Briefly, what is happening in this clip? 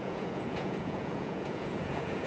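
R188 subway train pulling out of the station. The whine of its electric traction motors rises in stepped tones as it gathers speed, and the running noise grows louder as the cars go past.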